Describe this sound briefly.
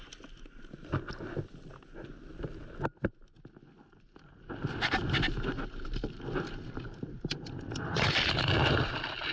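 Rope being handled and tied off to a seaweed-covered post from a paddleboard: irregular rustling and scraping, with a few sharp knocks.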